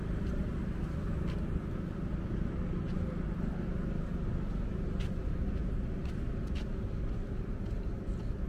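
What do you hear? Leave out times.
Steady road traffic from passing cars.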